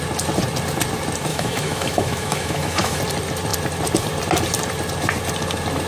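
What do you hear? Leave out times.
Wooden spatula stirring thick spinach gravy in a pot, knocking and scraping against the pot's sides at irregular intervals.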